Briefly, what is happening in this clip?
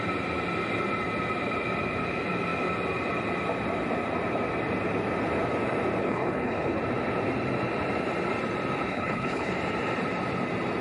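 ICE high-speed train running along the platform of an underground station: a continuous, even rush of wheels and running gear with several steady high-pitched tones over it.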